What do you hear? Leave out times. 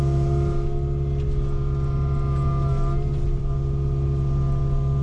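Kubota KX057-4 excavator's diesel engine running at a steady pitch, with a few brief dips in its note as the hydraulics work to grab brush.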